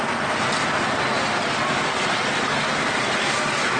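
Steady street noise: motor traffic running with indistinct voices mixed in.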